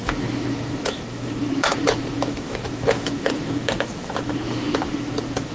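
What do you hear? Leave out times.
Small screwdriver and screws clicking and tapping against an electric corkscrew's plastic housing as the screws are driven back in by hand.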